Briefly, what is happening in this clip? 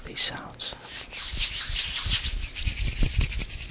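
Hands rubbing together close to a microphone.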